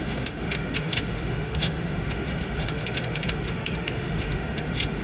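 A 35 mm film cassette and its leader being fitted into a compact film camera's film chamber: a run of small, irregular clicks and ticks of film and plastic being handled.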